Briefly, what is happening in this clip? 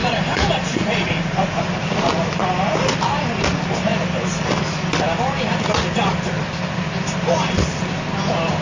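Plastic Blu-ray case being handled: several separate sharp clicks and taps as it is turned over.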